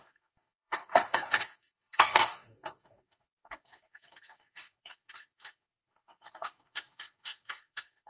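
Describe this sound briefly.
Small metallic clicks and taps as the nuts holding a fluorescent light ballast are worked off their studs by hand in the fixture's sheet-metal channel.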